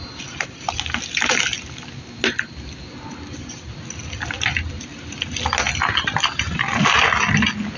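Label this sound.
litter bag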